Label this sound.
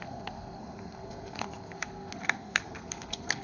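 plastic packet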